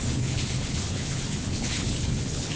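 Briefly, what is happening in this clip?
Heavy rain falling steadily: an even hiss with scattered individual drop taps, over a constant low rumble.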